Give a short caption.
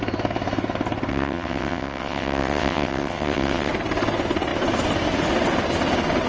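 Black Hawk-type firefighting helicopter flying past low overhead, its turbine and rotor running steadily.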